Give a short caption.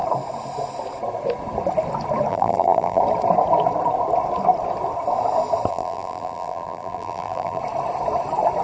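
Muffled underwater ambience of scuba divers breathing through their regulators: a steady gurgle of exhaled bubbles.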